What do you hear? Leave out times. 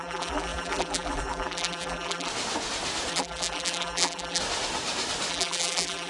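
Narrow-gauge steam train's coaches running along the line: a steady rush of wheel and rail noise, with irregular clicks as the wheels pass over rail joints.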